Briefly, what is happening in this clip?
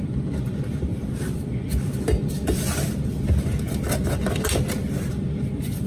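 Spatula scraping and tapping against a baking pan as it works under a soft brownie to lift it out, in irregular scrapes and clicks.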